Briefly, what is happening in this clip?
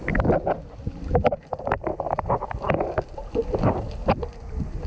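Muffled underwater sound picked up by a GoPro action camera in its waterproof housing: a low rush of moving water with scattered knocks and clicks as the camera is moved through the water.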